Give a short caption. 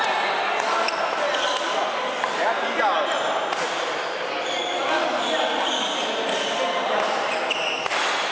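Badminton being played in a large, echoing sports hall: sharp racket hits on the shuttlecock and thuds of footwork on the court, over continuous chatter of voices.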